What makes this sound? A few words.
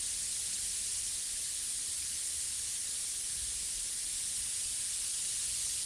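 pressure cooker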